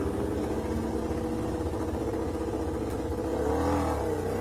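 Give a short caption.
MotoGP race bikes' V4 engines running in the pit lane, the throttle blipped so the revs rise and fall.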